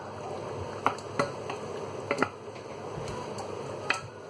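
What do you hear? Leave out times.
Pots-and-pans clatter: utensils clinking and scraping against a stainless-steel saucepan as chopped tomatoes are added to garlic and oil and stirred.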